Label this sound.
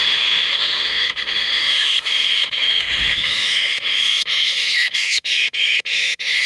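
bird chick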